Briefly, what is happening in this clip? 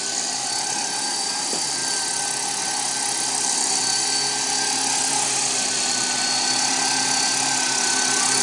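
Walkera Lama 3 electric coaxial RC micro helicopter in flight: its motors and rotors whine steadily, the pitch wavering slightly.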